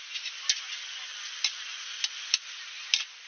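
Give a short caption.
Beef lok lak sizzling in a hot wok, with a steady frying hiss.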